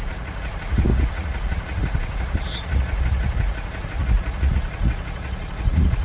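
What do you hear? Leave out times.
Ram 2500 pickup truck driving along a dirt road.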